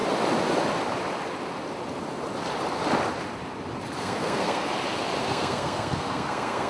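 Ocean waves washing, a steady rushing surf that swells briefly about three seconds in.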